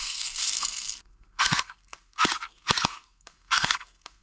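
Electric M4 airsoft gun fired in short trigger taps: a string of brief bursts, each a quick rising gearbox whine with the snap of the shot. The gun fires only full-auto, so short pulls are used to get single shots.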